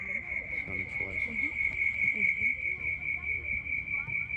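Steady high-pitched whine of audio feedback in a livestream's microphone setup, wavering in loudness several times a second.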